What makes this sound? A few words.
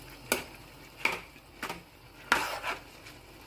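stirring spoon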